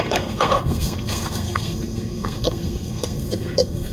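Scattered light clicks and taps with soft rustling as small plastic toy figures and a blanket are handled, over a faint steady room hum.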